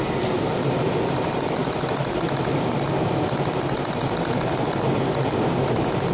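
Pulsed laser welder firing a rapid, even run of sharp ticks, several a second, as it lays filler wire into a steel mold engraving, starting about a second in and pausing briefly twice. A steady hum runs underneath.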